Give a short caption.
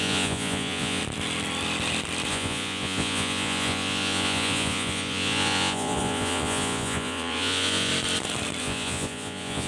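Two-stroke petrol brush cutter running at high revs, its blade cutting through grass and weeds.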